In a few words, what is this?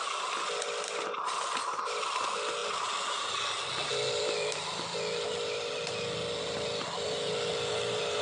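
RC truck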